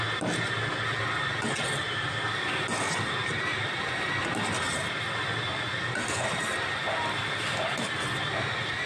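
Foaming mixture sizzling in a non-stick frying pan while a spatula stirs it, scraping and knocking against the pan several times. A faint steady high whine runs underneath.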